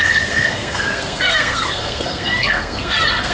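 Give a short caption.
A mixed chorus of wild birds of several species singing and calling over one another: many quick down-slurred whistles and chirps, with a few longer held notes.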